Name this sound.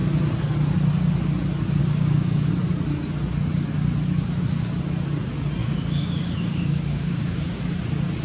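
engine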